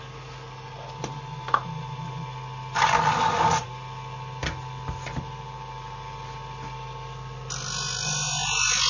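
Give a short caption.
Small bench grinder running with a steady hum.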